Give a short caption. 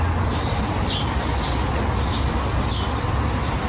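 Short, high chirps from small animals, repeated many times in irregular runs, over a low steady rumble.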